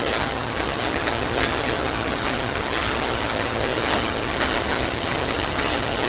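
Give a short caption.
Freight cars of a CSX manifest train rolling past at steady speed, wheels clicking over the rail joints in a continuous clickety-clack over the rumble of the train.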